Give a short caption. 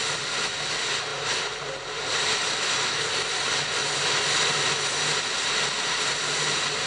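Steady running noise of a moving train heard from the front of the train.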